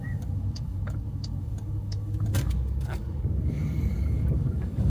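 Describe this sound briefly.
Car engine and tyre noise heard from inside the cabin while driving at low speed: a steady low rumble.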